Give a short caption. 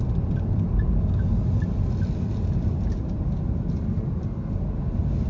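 A car driving in city traffic, heard from inside the cabin: a steady low rumble of engine and road noise.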